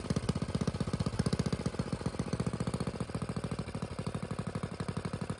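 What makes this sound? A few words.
mini bike engine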